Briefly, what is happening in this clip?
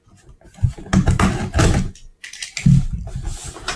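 Cardboard box being opened by hand: the flaps pulled apart and the inner box handled, giving bursts of cardboard scraping and rustling.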